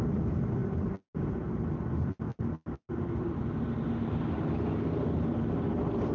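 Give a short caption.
Steady rumble of a car driving at low speed, heard from inside the cabin: engine hum and tyre noise.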